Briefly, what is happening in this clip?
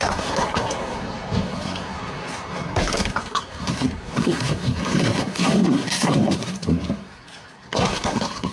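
Split cherry firewood being thrown log by log out of a pickup bed, clattering onto a concrete driveway and onto the pile: irregular knocks and clacks, some single and some in quick clusters, with a few louder crashes.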